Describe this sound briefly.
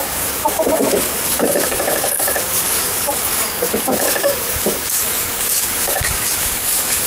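Chickens clucking faintly in short, scattered clucks.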